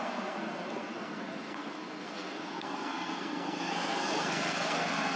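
Steady motor-vehicle traffic noise, swelling near the end and cutting off abruptly just before it, with a faint sharp click about one and a half seconds in.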